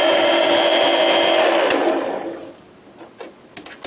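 Small benchtop mini lathe running steadily with a motor whine. It is switched off with a click about two seconds in and spins down over the next second. A few light metallic clicks follow as the lathe is handled.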